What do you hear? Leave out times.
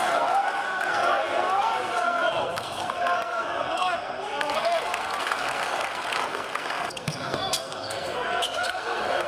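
Sound of a basketball game in a gymnasium: continuous crowd voices and chatter, with a basketball bouncing on the court.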